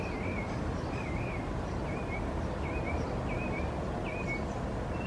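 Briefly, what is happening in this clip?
Small birds chirping and singing.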